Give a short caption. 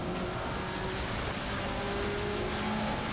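Race car engine running hard under racing load, with road noise underneath.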